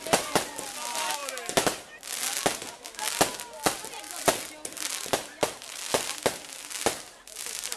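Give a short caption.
Fireworks going off.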